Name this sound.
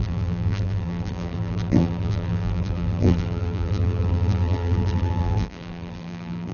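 engine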